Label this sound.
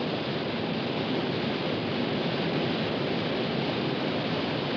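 rapids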